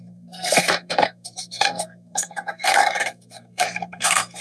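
Metal binder clip being handled and clamped onto a thin cord at the edge of a hardboard clipboard. It makes several short bursts of clicking and scraping as fingers work the clip against the board.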